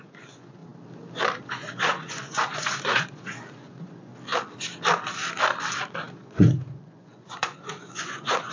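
Scissors snipping through layered pink paper in three quick runs of cuts, cutting a fringe. A single dull knock about six and a half seconds in.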